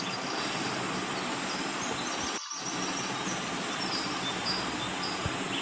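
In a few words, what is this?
background noise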